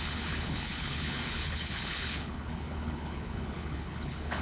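Oxy-fuel cutting torch hissing steadily, cut off suddenly about halfway through, over the steady low hum of heavy-equipment engines. A short clank follows near the end.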